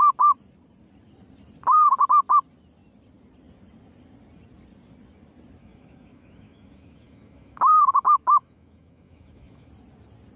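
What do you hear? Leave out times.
Wild zebra dove (perkutut) cooing.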